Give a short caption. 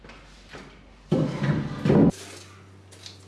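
Cut wooden logs being handled on a tiled floor.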